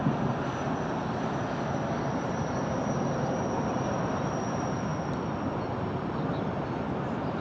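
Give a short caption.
Steady road traffic noise from vehicles passing on the road.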